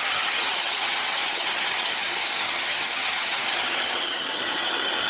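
Dyson Supersonic hair dryer with its styling concentrator nozzle, blowing cold air on a high power setting: a steady rush of air with a faint high whine.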